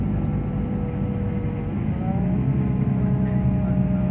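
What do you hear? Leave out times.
Bus engine and drivetrain droning steadily with road noise, heard from inside the cabin while driving.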